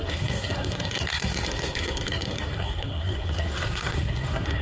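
Footsteps and a sharp knock about a second in, then newspaper sheets rustling as they are pulled apart over a steel campfire ring, over a steady low rumble.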